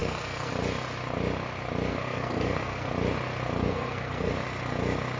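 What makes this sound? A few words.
generator engine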